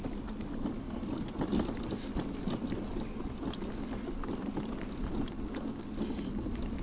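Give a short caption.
Mini Crosser electric off-road mobility scooter riding over a sticky, bumpy mud track: a steady low rumble of tyres and chassis, broken by frequent small knocks and rattles from the bumps, with wind buffeting the microphone.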